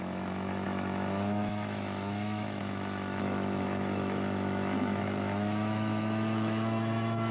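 Engines of a large radio-controlled model Avro Lancaster bomber droning steadily in flight. Only two of its four engines are running; the other two propellers just swivel freely. The pitch wavers slightly a couple of times.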